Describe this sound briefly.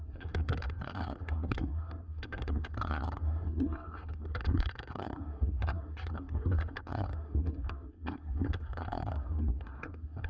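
Single racing scull being rowed hard: oars clicking and knocking in the oarlocks and the seat sliding, with water rushing along the hull.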